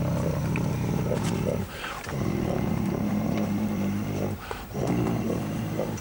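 A man imitating a car engine with his voice: a rough, buzzing, low drone in three stretches of one to two seconds each, with short breaks between, as if driving a toy car.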